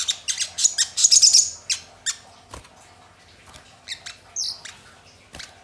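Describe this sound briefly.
Sogon birds' rapid, high-pitched chittering calls in bursts.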